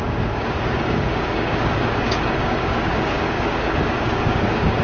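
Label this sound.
truck engine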